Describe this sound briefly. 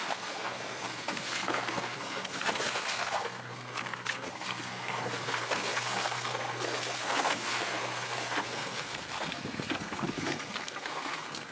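Water splashing and rushing along the hulls of a Hobie Tandem Adventure trimaran sailing kayak under way through choppy water, with wind on the microphone.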